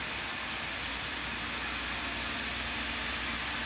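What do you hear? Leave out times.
Large vertical band sawmill running and ripping lengthwise through a log: a steady, loud mechanical noise of the blade cutting wood over a low motor hum.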